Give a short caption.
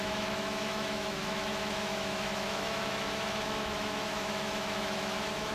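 Multirotor drone's motors and propellers running steadily, a whine made of several tones at different pitches, each wavering slightly as the motor speeds shift.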